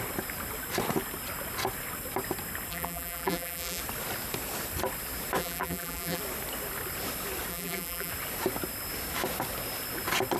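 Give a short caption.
Chef's knife cutting vegetables on a wooden cutting board: irregular sharp knocks of the blade striking the board, some in quick pairs and clusters.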